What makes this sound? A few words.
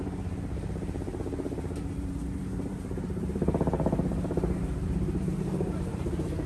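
vehicle engine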